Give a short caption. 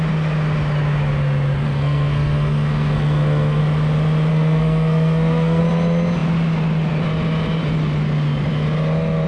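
Suzuki GSX-S1000's inline-four engine heard onboard while riding at steady road speed, over wind noise.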